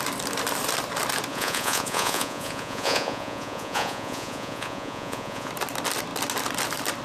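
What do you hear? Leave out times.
Sheets of white wrapping paper rustling and crinkling in irregular bursts as a bagel sandwich is folded up in them by hand.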